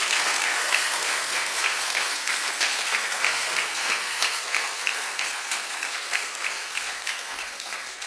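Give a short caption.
Audience applause that breaks out suddenly after a near-silent pause, a dense clatter of many hands clapping that slowly dies down.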